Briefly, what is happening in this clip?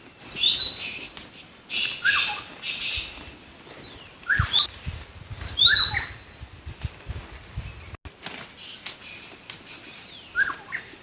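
Wild birds calling in woodland.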